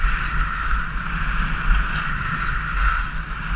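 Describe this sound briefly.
Wind rushing over an action camera's microphone as a skier runs down a piste, with skis scraping on the packed snow.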